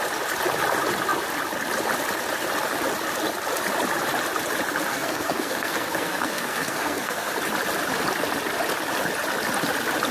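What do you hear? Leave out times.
A fast river rushing steadily, its current breaking into ripples around branches trailing in the water.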